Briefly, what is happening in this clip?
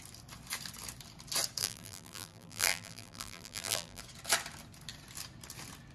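Foil wrapper of a Panini Mosaic basketball card pack crinkling and tearing as it is opened by hand, in irregular rustles with several sharper crackles.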